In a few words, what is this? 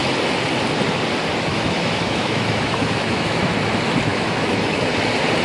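surf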